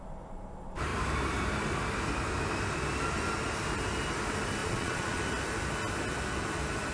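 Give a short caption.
Steady rushing noise of factory machinery, like a blower or turbine, with thin whines slowly rising in pitch.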